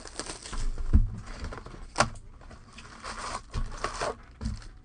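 A sealed baseball-card hobby box being torn open and its foil packs handled: tearing and rustling of wrapping and cardboard, with a few sharp knocks.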